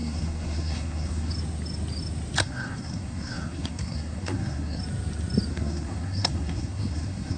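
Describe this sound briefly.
Insects chirping in a steady, high, rapid rhythm.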